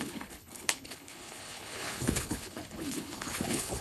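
Bubble wrap and plastic packing crinkling and rustling as a heavy wrapped item is handled and lifted in a cardboard box, with a sharp click about a second in and a few soft thumps.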